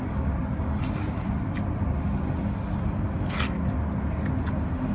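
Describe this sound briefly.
Clear glitter slime being squeezed and kneaded by hand, giving scattered small clicks and crackling pops.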